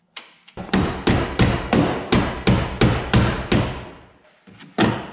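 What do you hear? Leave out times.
Hammer blows on the thin sheet-metal edge of a 2003 Dodge 2500 pickup door around the latch.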